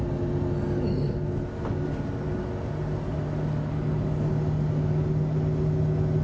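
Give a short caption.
Car engine and road noise heard from inside the cabin while driving slowly through town, a steady drone.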